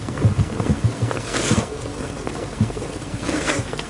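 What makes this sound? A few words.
broom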